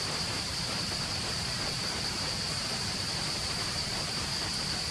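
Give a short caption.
Steady, high-pitched drone of insects in the forest over a soft, even hiss, unchanging throughout.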